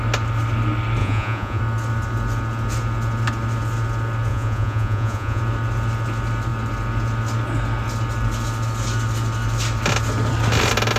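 Steady low electrical hum with a few faint clicks at a soldering bench. About ten seconds in, rustling handling noise starts as the circuit board is picked up and moved.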